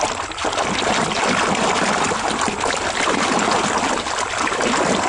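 Shallow muddy water splashing and sloshing without a break as a hand scrubs a plastic toy train under the surface.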